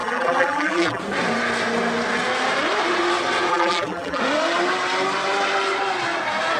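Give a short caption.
Drift car engine revving hard, its pitch rising and falling as the throttle is worked through a drift, over tyre squeal.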